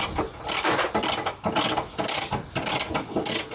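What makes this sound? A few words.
ratchet wrench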